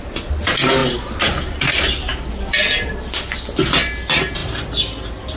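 Metal tongs clanking and scraping against a charcoal kettle grill and its coals: a string of about six sharp metallic clanks, one ringing briefly.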